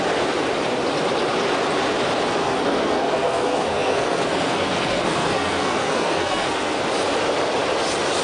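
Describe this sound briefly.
Long string of autorack freight cars rolling past: a steady rush of steel wheels on rail, with a faint brief wheel squeal a couple of times.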